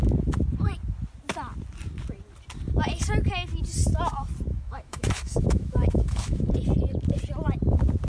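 Wind buffeting the microphone in strong, uneven gusts, with a few sharp cracks.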